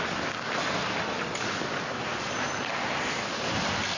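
Ice hockey in play: skates scraping the ice over a steady rink noise, with a few light stick or puck clicks.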